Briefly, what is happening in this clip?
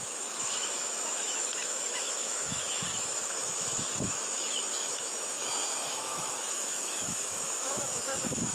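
Steady high-pitched drone of insects, with a few short chirps here and there and a few low thumps.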